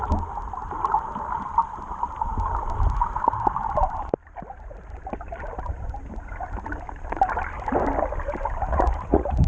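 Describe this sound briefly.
Underwater water noise picked up through a GoPro's waterproof housing: a steady muffled rush with low thumps of the surge.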